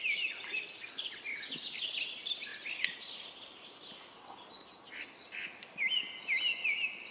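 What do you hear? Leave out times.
Several small songbirds chirping and singing in quick, trilled phrases.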